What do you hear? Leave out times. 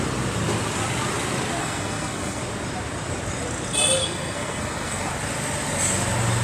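Street traffic noise with vehicle horns.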